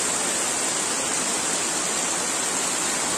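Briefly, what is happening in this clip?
Mountain river rushing over boulders: a steady, even hiss of flowing water.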